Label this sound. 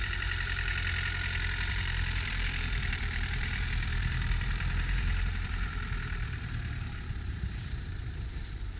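car engine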